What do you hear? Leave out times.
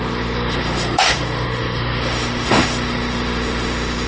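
Four short, sharp knocks at uneven gaps, the third the loudest, from a guard of honour working through rifle drill after a drill command.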